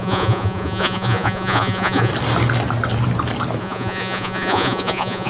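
A dog licking and chewing: scattered wet clicks and smacks, with one louder sharp sound about three quarters of the way through, over a low steady hum.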